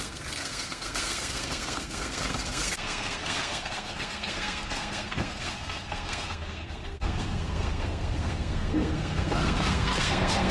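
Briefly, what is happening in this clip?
Wire shopping cart rattling as it is pushed over pavement, its wheels and basket clattering.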